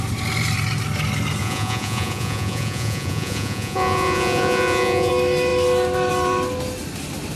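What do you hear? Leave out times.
Freight train rolling past a level crossing with a steady low rumble.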